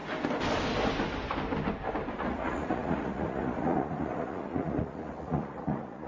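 Thunder breaking suddenly and rolling on, over the steady sound of rain.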